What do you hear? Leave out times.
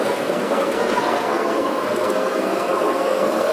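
Several motorcycle engines running at speed inside a road tunnel, their notes wavering up and down together.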